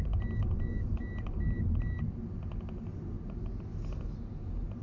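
Toyota Vios lane departure alert beeping: five short, high beeps about two a second that stop a little over two seconds in. They warn that the car is crossing a lane line without the turn signal on. Under them is the steady low rumble of road and engine noise inside the cabin.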